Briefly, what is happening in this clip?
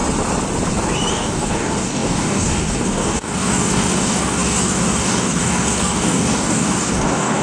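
Motor of an outrigger boat (bangka) running steadily under way.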